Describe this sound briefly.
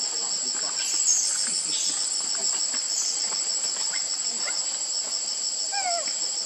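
Steady high-pitched drone of a forest insect chorus, with faint short squeaks and chirps scattered through it.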